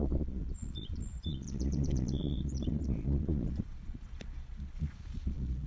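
Wind buffeting the phone's microphone in a low, uneven rumble, with a small songbird's high chirps and a quick trill of about seven rapid notes in the middle.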